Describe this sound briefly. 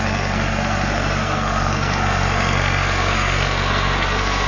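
Mahindra tractor's diesel engine running steadily with a low, even hum.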